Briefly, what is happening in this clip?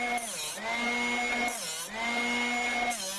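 Drill Doctor 500X drill-bit sharpener's motor running with a steady whine while a twist drill in its chuck is ground on the sharpening wheel.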